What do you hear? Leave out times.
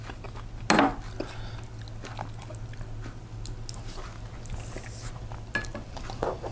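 Close-up eating sounds: chewing and biting with crunchy bites, broken by many short sharp clicks, over a steady low hum.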